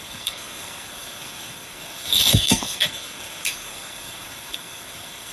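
A few faint clicks of a computer mouse, with a short louder rustle and click about two and a half seconds in, over quiet room tone.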